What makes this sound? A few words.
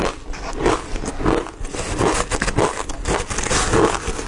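ice chewing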